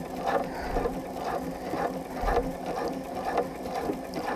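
Domestic sewing machine stitching slowly with a ruler foot, free-motion quilting a straight line: a steady motor hum with the stitches ticking evenly, about three a second.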